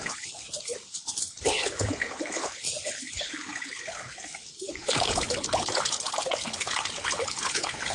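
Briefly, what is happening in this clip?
Running water, steady, with many small irregular splashes and drips.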